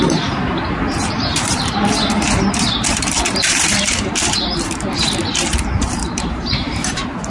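Basting brush dabbing and swiping barbecue sauce onto smoked lamb ribs on foil: soft, irregular wet swishes and taps, with a louder rustle a little over halfway through.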